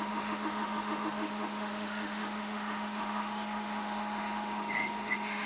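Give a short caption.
A car engine held at high, steady revs through a burnout.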